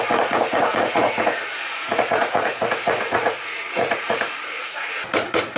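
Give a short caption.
Chef's knife chopping cooked partridge meat on a wooden chopping board.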